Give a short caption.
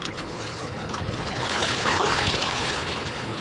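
Hands handling gear: scattered sharp clicks and taps of small plastic equipment, a phone, cable and drone controller being connected, over a steady background hiss.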